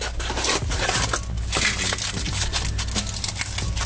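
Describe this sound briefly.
Crinkling and rustling of a chocolate egg's cardboard box and its foil wrapper as they are handled and opened, in many short irregular crackles.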